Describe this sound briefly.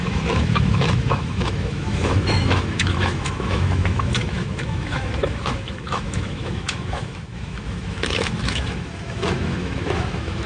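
Close-up chewing and crunching of a leaf-wrapped fried tofu roll with fresh herbs and cucumber, a steady run of many small sharp clicks and crunches.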